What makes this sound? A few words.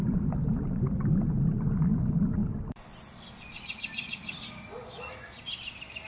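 frog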